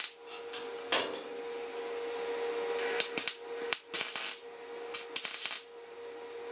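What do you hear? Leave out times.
MIG/MAG welding arc crackling and sputtering in short, irregular bursts as spots are welded onto thin sheet steel, with a filler rod fed into the weld by hand.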